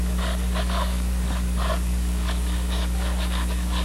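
Short, soft scratching strokes of a drawing stick sketching on canvas, about two or three a second, over a steady electrical hum.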